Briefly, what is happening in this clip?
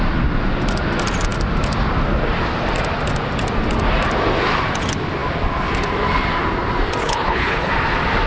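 Airbus A321neo jet engines on the landing rollout, with a loud rumble early on and a whine that falls slowly in pitch as the engines wind down and the airliner slows.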